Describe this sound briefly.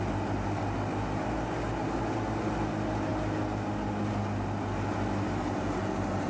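Al-Shehbaz wheat thresher, driven by a tractor, running steadily and loud while wheat sheaves are fed into its threshing drum. The tractor engine's steady low drone runs under the noise of the machine chewing through the straw.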